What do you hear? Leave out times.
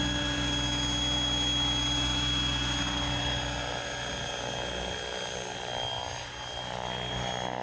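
Electric Mikado Logo 600 RC helicopter in flight.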